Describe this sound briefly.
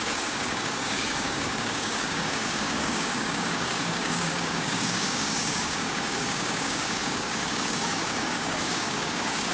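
Ten-head, nine-needle Butterfly embroidery machine running steadily as it stitches garments.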